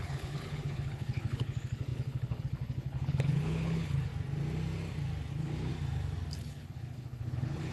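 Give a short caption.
A motor engine running with a low, rapidly pulsing rumble that swells and eases.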